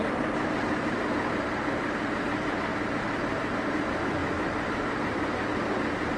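Tenryū Hamanako Railway diesel railcar's engine idling steadily while the car stands at the platform.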